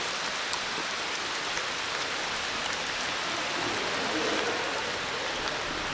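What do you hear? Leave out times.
Steady rain falling.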